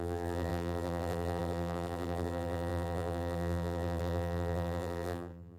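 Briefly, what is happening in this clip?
Electric sewing machine stitching a seam.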